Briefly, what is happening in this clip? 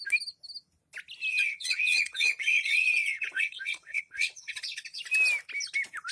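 Oriental magpie-robin (kacer) singing: a long run of loud whistled phrases, with fast repeated notes and harsh chattering notes between them.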